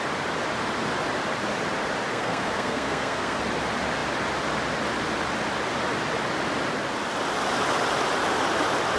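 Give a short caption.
Shallow river water running over rocks in a steady rushing babble.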